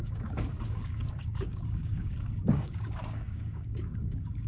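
Water lapping and trickling against the side of a small boat, over a steady low rumble, with light clicks of fishing tackle being handled. A short murmur of a voice comes about halfway through.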